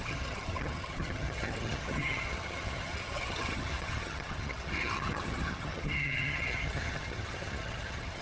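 Kayak paddle strokes splashing and water rushing past the hull through a shallow creek riffle, with occasional sharp knocks.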